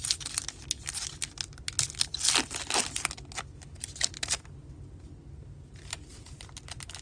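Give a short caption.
Foil trading-card pack wrappers crinkling and tearing in several bursts, with the cards being handled and flipped over one by one on the stack in the quieter stretches between.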